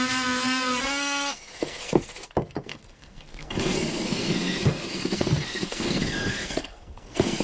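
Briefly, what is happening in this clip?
Small electric finger belt sander running with a steady hum against wooden hull frames.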